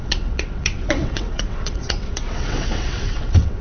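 A quick series of light, sharp clicks, about three or four a second, followed by a soft rustle and a single low thump near the end.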